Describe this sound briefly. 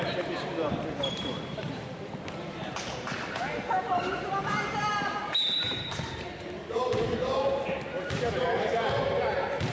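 Basketball dribbling and bouncing on a hardwood gym floor, with sneakers on the court and echoing chatter from spectators and players.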